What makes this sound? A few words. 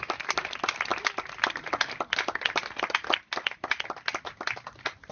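applause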